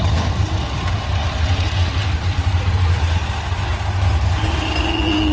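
An engine idling steadily with a low rumble. Near the end a short, held high tone sounds over it.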